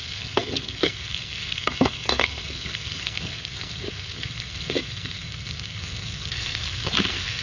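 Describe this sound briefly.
Chopped aromatics sizzling in hot oil in a wok, with a metal spoon clicking and scraping against the pan at irregular intervals as it stirs.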